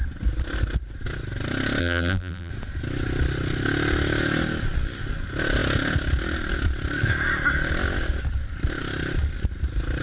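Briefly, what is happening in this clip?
Racing ATV engine revving up and down without a break as it is ridden hard over rough off-road ground, heard from on board. Frequent rattles and knocks from the machine run through it.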